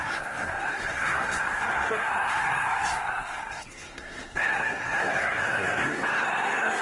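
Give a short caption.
Two Boston terriers growling as they play tug-of-war over a toy ball: two long, rough growls.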